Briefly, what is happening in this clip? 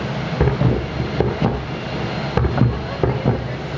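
Fireworks display: a rapid, continuous run of bangs and crackles over a steady rumble.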